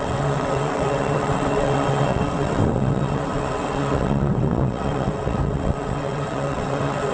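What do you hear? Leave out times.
Turboprop engines of a Grumman C-2 Greyhound running steadily: a constant droning whine over a broad rushing noise.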